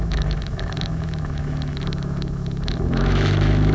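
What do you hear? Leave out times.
Mitsubishi Lancer Evolution X's turbocharged 2.0-litre four-cylinder through a 3-inch Scorpion turbo-back exhaust with the catalytic converter removed, heard close to the tailpipe while driving.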